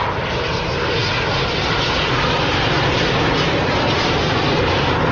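Air Force Thunderbirds F-16 fighter jet flying a slow low pass, its jet engine making a loud, steady noise.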